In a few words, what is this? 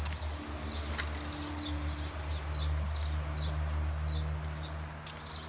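birds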